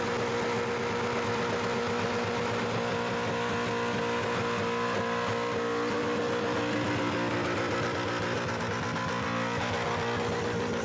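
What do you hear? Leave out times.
Holden Commodore's LS2 V8 held at high revs through a burnout, the rear tyres spinning and squealing on the pavement. Steady and loud.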